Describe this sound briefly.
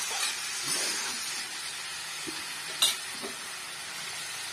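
Chopped onions sizzling in hot oil in a metal kadai.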